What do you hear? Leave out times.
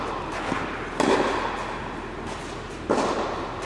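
Tennis rally on a clay court.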